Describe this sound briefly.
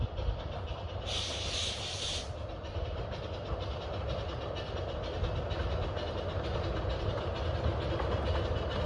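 A 10¼-inch-gauge steam locomotive hauling a train of carriages draws nearer and passes close by, its running and the clatter of wheels over the rail joints growing steadily louder.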